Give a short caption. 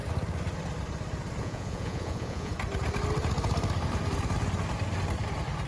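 Single-cylinder diesel engines of two-wheel power tillers chugging steadily with an even firing beat.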